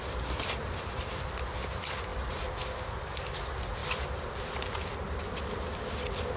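Ka-Bar USN Mark 1 knife blade working a wooden stick to a point: a scattering of short, sharp scrapes and clicks, over a faint steady hum.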